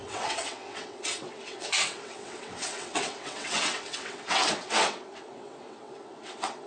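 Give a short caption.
Handling noises from getting a pellet gun ready to fire.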